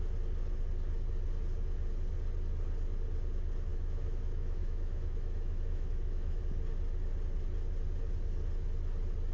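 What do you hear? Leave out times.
Scania DC9 8.9-litre five-cylinder diesel of a Scania K230UB bus, heard from inside the cabin.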